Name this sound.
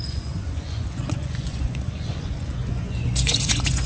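mud squelching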